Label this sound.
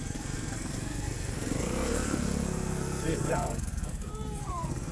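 motorcycle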